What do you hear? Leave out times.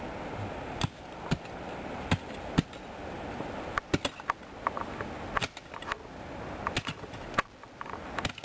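A long-handled hand digging tool striking into soil and roots again and again, in irregular sharp hits with short pauses between.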